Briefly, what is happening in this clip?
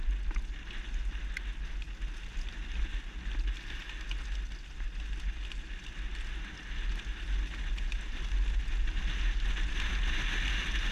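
Mountain bike descending a rough dirt-and-dry-leaf trail, heard from a helmet camera.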